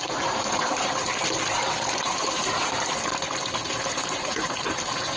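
A pot of beef caldereta simmering on the stove, the thick stew bubbling with a steady soft hiss and a scatter of small pops and clicks, two of them a little louder near the end.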